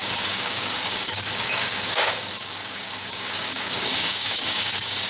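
Chopped onion, garlic and chilli sizzling in hot oil in an iron kadhai while a steel spoon stirs, with one sharp clink of the spoon on the pan a little over one and a half seconds in. The sizzle grows louder about three and a half seconds in as the red chilli paste is stirred into the hot oil.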